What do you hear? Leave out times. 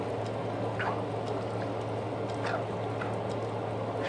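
Pot of mung beans in coconut milk simmering: a steady bubbling hiss with a few small pops, over a constant low hum.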